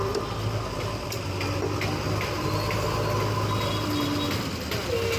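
Steady low hum of a vehicle engine idling in street noise, with a few sharp knocks of a butcher's cleaver chopping chicken on a wooden log block in the first half.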